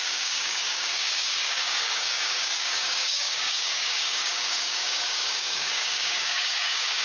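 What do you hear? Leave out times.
Steady hiss of a hammer drill spinning a 50-grit diamond sanding pad over wet concrete, water-lubricated wet sanding of a poured concrete countertop.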